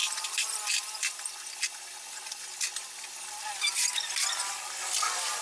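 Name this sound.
handling objects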